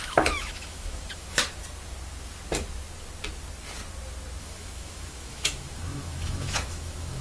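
Tarot cards being flipped face-up and laid down on carpet: faint, scattered card clicks and light taps, roughly one every second or so, over a low steady hum.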